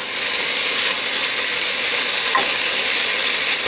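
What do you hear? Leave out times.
Food sizzling as it fries in a pan on a camp stove, a steady hiss, with four sharp clinks of a utensil against the pan as it is stirred.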